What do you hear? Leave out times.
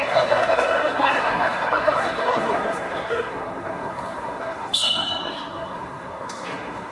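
Men's voices calling out during play on an indoor mini-football pitch.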